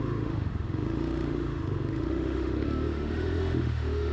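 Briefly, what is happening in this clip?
Single-cylinder four-stroke dirt bike engine, a Honda CRF250RX, running under load while being ridden. Its note rises and falls over and over as the throttle is opened and closed.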